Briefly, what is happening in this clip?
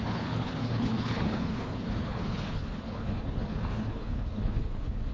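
Waves breaking and wind buffeting the microphone.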